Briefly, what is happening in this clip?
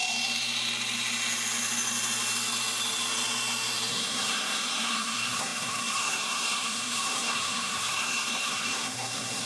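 Bandsaw running and cutting through the cured epoxy overhang on the edge of an oak table top: a steady motor hum with a whine. Later the pitch wavers and shifts as a power tool works the edge.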